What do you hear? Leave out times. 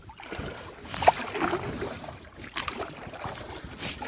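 Kayak paddle dipping and splashing in the water stroke after stroke, with occasional light knocks.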